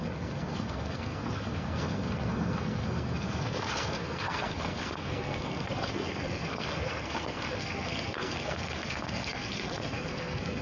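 Footsteps scuffing and crunching over dry leaves and stones in a shallow creek bed, with a few sharp snaps and knocks, the loudest about eight seconds in, over a steady low rush of outdoor noise.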